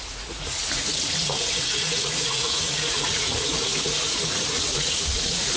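Kitchen faucet running into a sink: a steady rush of water that comes on about half a second in and keeps running.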